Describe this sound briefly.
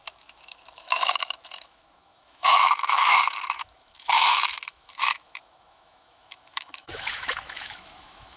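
Loose freshwater pearls rattling and grinding against each other in a small plastic jar as it is shaken and handled, in irregular bursts with short pauses.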